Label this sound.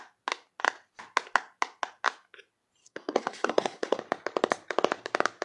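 tapping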